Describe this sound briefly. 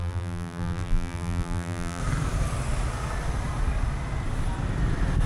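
City street traffic: motorcycles and motorcycle-sidecar tricycles pass on the road with their engines running, over a steady low rumble.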